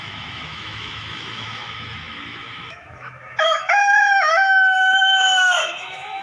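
Aseel rooster crowing once, about three and a half seconds in: a short rising start, a brief break, then a long held note of about a second and a half.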